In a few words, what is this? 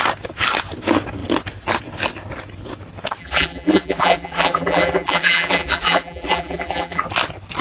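chewing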